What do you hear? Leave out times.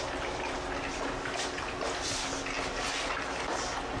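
Scattered light knocks, scrapes and rustles as a large dog is lifted and steadied on a cushion atop a glass shop counter, over a faint steady hum.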